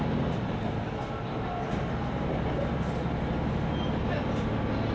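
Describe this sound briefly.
Mizushima Rinkai Railway MRT300 diesel railcar running.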